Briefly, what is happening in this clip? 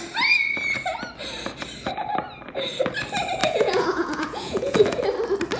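High-pitched giggling laughter in a long run of repeated falling 'ha' bursts, with small sharp taps of a plastic toy figure knocking on a wooden tabletop.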